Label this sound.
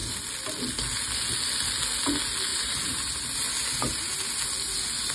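frying food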